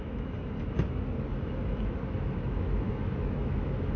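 Steady low background hum, with one light click about a second in as a shrink-wrapped cardboard box is turned over in the hand.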